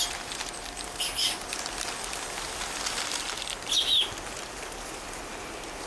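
Tropical forest ambience with a few short high bird chirps, the loudest and clearest about three and a half seconds in, over a faint steady background tone.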